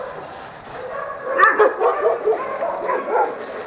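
A pack of about eighteen shelter dogs barking and yelping at once, a dense overlapping chorus that sounds like a hundred dogs. It swells about one and a half seconds in.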